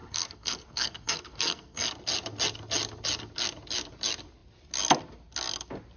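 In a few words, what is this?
ratchet wrench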